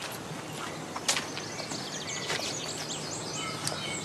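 Footsteps, a few slow steps about a second apart, over a steady outdoor background hiss. A small bird sings a quick run of short, high chirps in the second half.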